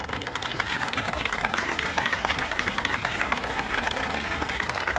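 Crowd applauding at the end of a speech, a dense patter of many hands clapping that swells within the first second and keeps going.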